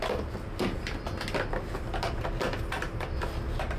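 Black plastic toolbox being unlatched and opened: an irregular series of sharp clicks and knocks from its snap catches and lid.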